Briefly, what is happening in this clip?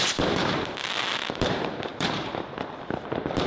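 A Dr. Pyro 16-shot consumer firework battery firing its shots one after another.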